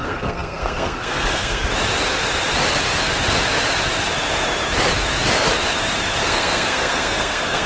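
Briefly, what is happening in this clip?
Wind rushing over the microphone of a camera on a small aircraft in flight.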